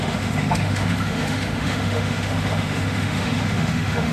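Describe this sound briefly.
Water trickling and pouring steadily in a crab fattening tank's recirculating system, over a constant low hum.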